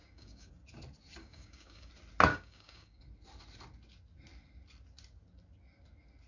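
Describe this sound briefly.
Plastic brake parts on a Bebe Mobile pram's rear axle clicking and knocking as they are handled and fitted together: many light clicks with a few sharper knocks.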